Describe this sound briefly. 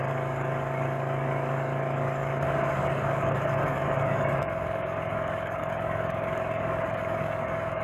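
Engine of a 1928 Norton motorcycle fitted with a J.A.P. engine, running on the road, with road and wind noise.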